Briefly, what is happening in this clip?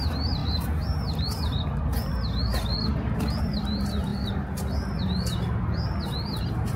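A small songbird chirping over and over, short quick rising-and-falling notes in runs of several, with a few brief pauses, over a steady low background rumble.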